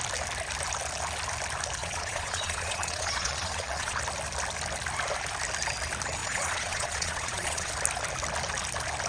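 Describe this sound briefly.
Running water trickling steadily, with a few faint high bird chirps now and then.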